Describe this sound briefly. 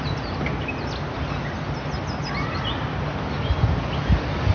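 Outdoor background noise at a fishing spot.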